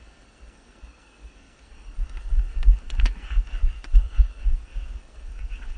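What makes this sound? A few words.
microphone thumps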